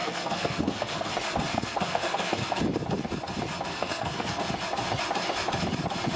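Small stationary steam engine running at a steady speed, its running gear making a fast, even clattering beat.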